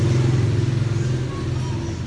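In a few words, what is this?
vehicle engine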